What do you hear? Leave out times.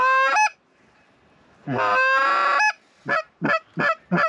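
Goose honks, loud and close.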